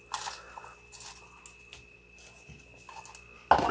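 Shredded iceberg lettuce being handled and dropped onto a plate: soft crisp rustles and crunches. A much louder burst of crackly handling noise starts near the end.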